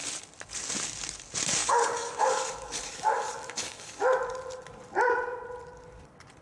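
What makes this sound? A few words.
dog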